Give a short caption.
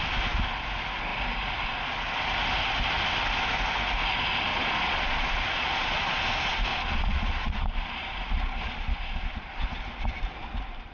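Skis hissing and scraping over packed snow while skiing downhill, with wind rushing on the camera microphone.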